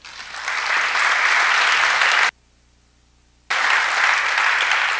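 Audience applauding, swelling up just after the start. The sound cuts out completely for about a second in the middle, then the applause carries on.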